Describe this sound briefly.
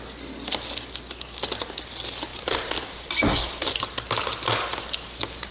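Light handling noise of a thin clear plastic tray with a mesh screen and metal binder clips: scattered clicks and crinkles of the plastic as it is lifted, turned and clipped.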